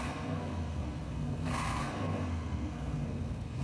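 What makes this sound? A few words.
car engine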